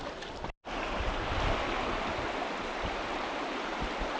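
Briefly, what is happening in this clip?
Water rushing steadily down a cascading stream.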